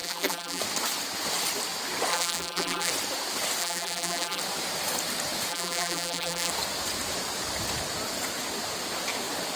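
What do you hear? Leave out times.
Shallow stream running over stones and gravel: a steady rush of water, with scattered light clicks.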